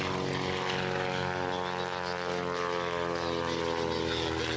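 Great Lakes 2T1A biplane's inverted Ranger engine and propeller running at power in a low, close fly-by. The pitch drops as the plane passes, about halfway through.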